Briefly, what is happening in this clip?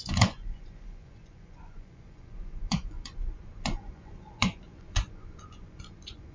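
Scattered small clicks and taps of a pry tool and fingers working on the open interior of a smartphone, pressing on its parts.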